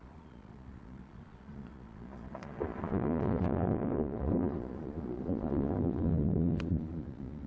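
Thunder: a low rumble builds about two and a half seconds in into a loud rolling peal with several sharp cracks, then dies down toward the end.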